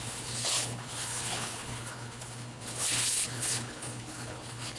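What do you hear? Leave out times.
Pencil scratching along the edge of a template onto a 2x6 board, tracing the outline in a few short strokes, over a steady low hum.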